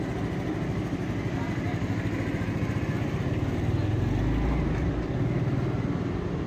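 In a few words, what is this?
engine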